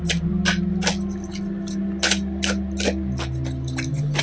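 A deck of tarot cards being shuffled by hand: an uneven run of sharp card snaps and flicks, roughly three or four a second.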